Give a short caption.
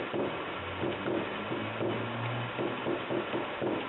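Fiberglass laminating roller being rolled back and forth over resin-wet glass cloth to work out air bubbles.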